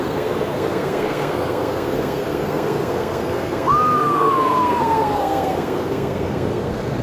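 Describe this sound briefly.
Steady, even background noise of a large factory building.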